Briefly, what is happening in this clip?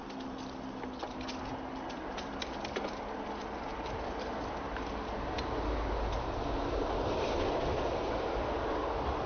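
Bicycle rolling along a trail: steady tyre noise and wind rumble on the action-camera microphone, with a few sharp knocks from bumps.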